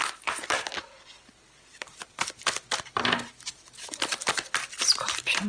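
A deck of tarot cards being shuffled and handled: a quick run of crisp card snaps and flicks, a short pause about half a second in, then more snapping and flicking.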